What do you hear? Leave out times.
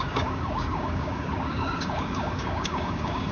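Close-up eating sounds: small clicks and smacks of chewing and of fingers gathering rice on a wooden board, over a steady background hum.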